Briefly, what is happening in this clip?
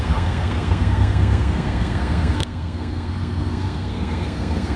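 Outdoor city ambience: a steady rumble of road traffic with people's voices in the background.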